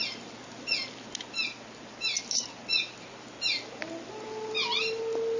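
A small dog begins a soft howl about three and a half seconds in: a low tone that rises and then holds steady. Before it, a series of short, high, falling chirps repeats about every two-thirds of a second.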